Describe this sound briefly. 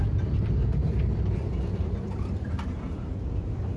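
Steady low rumble of a double-decker passenger train running, heard inside the carriage.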